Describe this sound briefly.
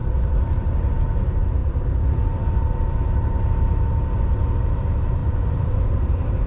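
Cab of a Volvo semi-truck cruising at highway speed: a steady low engine drone under road and wind noise, with a faint even hum held throughout.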